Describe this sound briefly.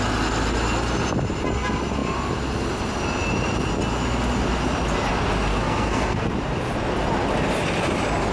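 Hybrid electric city bus pulling away from a stop and driving off, its engine running over steady street traffic noise.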